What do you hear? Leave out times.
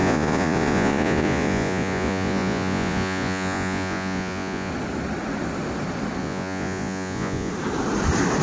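Ocean surf breaking and washing over rocks at the shoreline. The continuous rush swells and eases several times as the waves come in.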